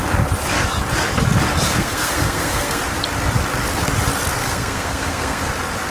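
Wind buffeting the microphone while riding a bicycle over asphalt, with the rolling of the tyres underneath and a few small clicks and rattles from the bike.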